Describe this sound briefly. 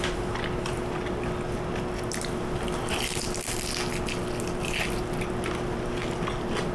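A person eating fast food: close mouth sounds of biting and chewing.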